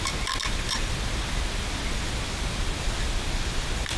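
Light metallic clicks from a thin roll-up stove flue pipe being wound tighter by hand: a quick run of about six clicks in the first second, then one more near the end.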